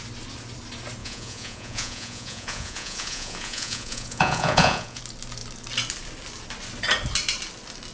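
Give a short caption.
Pan-fried dumplings sizzling in a frying pan, with many short clicks and scrapes of metal tongs and a spoon against the pans and a plate as the dumplings are lifted out.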